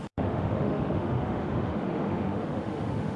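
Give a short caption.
Steady rushing of river water, a broad even noise.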